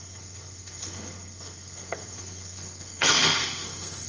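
Metal parts of a CAV rotary injection pump being handled on the bench: a few faint light clicks, then a sudden loud rasp about three seconds in that fades within about half a second, over a steady low hum.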